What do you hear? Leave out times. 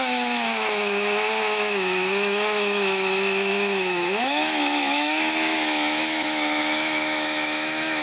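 Vintage two-stroke chainsaw running at high revs while cutting through a thick log. The engine note sags and picks up again several times as the chain bites into the wood and eases off.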